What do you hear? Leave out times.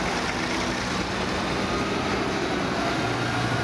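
Several diesel tractors, vintage and modern, driving slowly past one after another, their engines running steadily at low speed.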